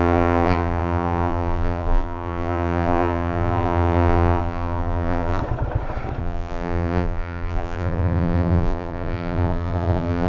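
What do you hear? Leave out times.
Motorcycle engine running as the bike is ridden slowly over soft sand.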